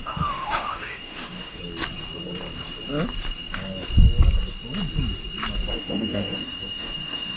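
Night insects, crickets, trilling steadily in a continuous high chorus, with a dull low bump about halfway through.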